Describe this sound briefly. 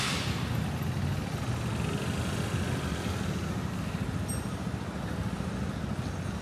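Steady city street traffic noise.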